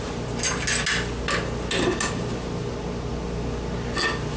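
A few short, light metal clicks and clinks from handling a measuring tool against a wooden board while taking a thickness reading, most of them in the first two seconds and one more near the end, over a steady low hum.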